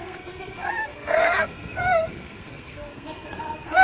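Puppy yipping and whining during rough play, about four short high calls, the loudest near the end.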